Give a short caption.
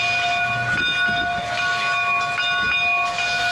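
Canadian Pacific 2816, a 4-6-4 Hudson steam locomotive, passing slowly at close range, its bell ringing over and over, with steam hiss and short repeated strokes from the engine.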